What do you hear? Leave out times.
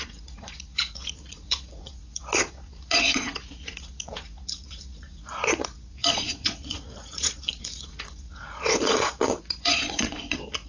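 Close-miked eating: wet chewing with crisp crunches and mouth clicks as rice soaked in ramen broth is eaten from a spoon.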